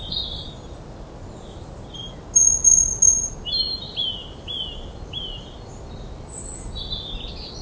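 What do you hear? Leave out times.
Several songbirds singing in short phrases of chirps and whistles.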